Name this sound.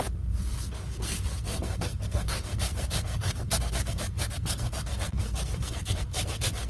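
paintbrush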